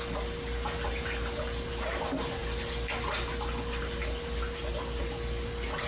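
Kitchen sink tap running while hands are washed under it, with scattered splashes. A faint steady hum sits underneath.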